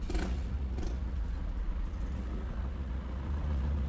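Vehicle engine running steadily in low gear, heard from inside the cab as a low rumble that grows heavier about three seconds in. Two brief, sharper sounds come near the start, less than a second apart.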